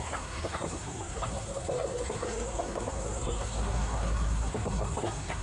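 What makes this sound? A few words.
animal call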